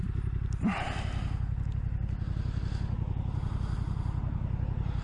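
Motorcycle engine idling steadily at a standstill, with a brief rush of noise about a second in.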